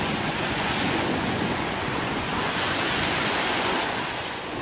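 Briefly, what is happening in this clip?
Small sea waves breaking and washing up onto a sandy beach.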